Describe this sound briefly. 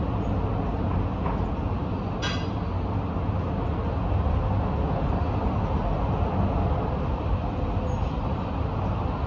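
Boosted outdoor morning ambience from a phone microphone: a steady low rumble.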